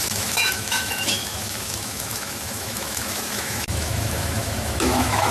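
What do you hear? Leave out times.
Chopped onion and ginger-garlic paste sizzling in hot oil in a frying pan, with a steady hiss. Several bouts of a perforated metal spatula stirring and scraping against the pan.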